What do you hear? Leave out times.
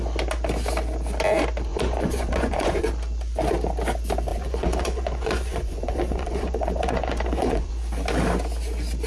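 Hard plastic housing of a Keurig K-Supreme coffee maker being worked by hand back over its brewer head: irregular plastic clicks, taps and rubbing.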